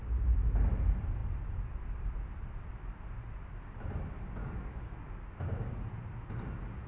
Bruxelles, Belgium - Vilvoorde viaduct
Sound of the Vilvoorde viaduct below the bridge.